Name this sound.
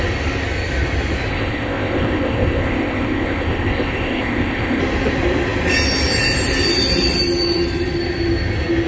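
freight train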